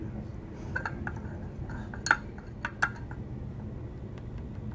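Glass stirring rod clinking against a glass beaker while stirring, a handful of short clinks with the loudest a little after two seconds in, over a faint steady hum.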